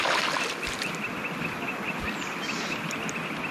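Steady, fast-pulsing insect chirring with a short rushing noise a little under half a second in.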